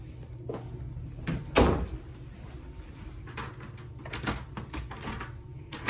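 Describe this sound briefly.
Knocks, rustles and clicks of a phone being carried while walking.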